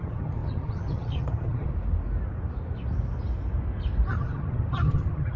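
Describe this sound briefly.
Outdoor ambience: birds calling in short runs of chirps over a steady low rumble.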